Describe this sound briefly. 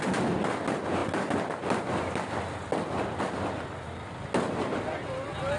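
A string of firecrackers going off in rapid, irregular cracks over a noisy crowd.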